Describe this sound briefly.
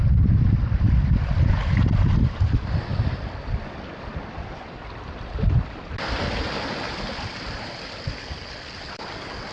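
Sea water washing against a rocky cobble shore, a steady hiss of surf.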